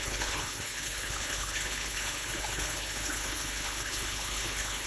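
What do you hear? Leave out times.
Steady rush of running water over a low, even pump hum, from the pond's pump and water flow.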